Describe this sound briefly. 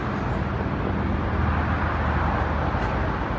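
A steady low mechanical hum, like a machine or engine running.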